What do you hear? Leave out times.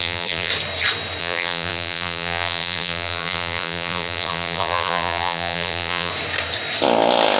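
Asian palm civet crunching dry cat-food kibble from a plastic bowl: irregular small crunches and clicks throughout.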